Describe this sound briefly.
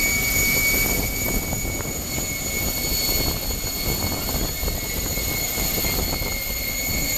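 Miss Geico racing catamaran's turbine engines whining at a steady high pitch just after spool-up, over a constant low rumble of exhaust, as the boat moves off.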